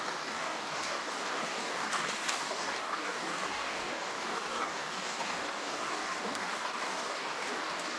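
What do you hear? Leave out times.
Shallow, rocky river running over stones and riffles: a steady rush of water.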